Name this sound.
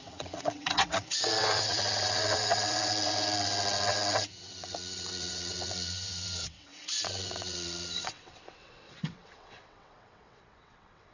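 power tool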